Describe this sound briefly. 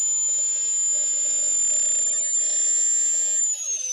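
JetJoe 1400 model gas turbine running with a high whine over its roar.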